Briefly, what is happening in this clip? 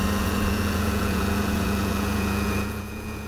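Motorcycle engine running steadily under way, with wind noise.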